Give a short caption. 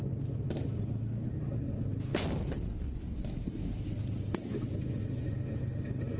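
A tank's engine running with a steady low drone, with several sharp cracks of gunfire over it.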